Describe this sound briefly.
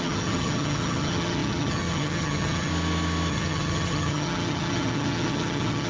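Kubota BX23S subcompact tractor's three-cylinder diesel engine running steadily under load as its backhoe drags a fallen tree through pond water. A loud, even engine note that barely changes in pitch.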